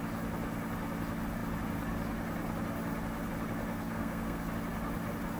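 A steady low hum with an even hiss over it, unchanging and without any separate events: background noise of the recording room.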